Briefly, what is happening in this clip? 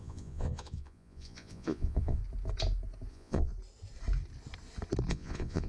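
Hand tools working a hard-to-reach bolt: a stream of irregular ratchet clicks and metal knocks and clanks.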